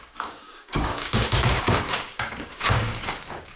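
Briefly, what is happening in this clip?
A steel wrecking bar levering and knocking at old bathroom wall sheeting to break it off a steel stud frame: a run of irregular knocks and cracking impacts.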